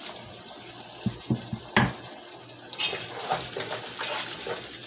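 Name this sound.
frying food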